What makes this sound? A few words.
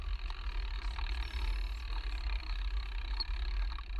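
wind noise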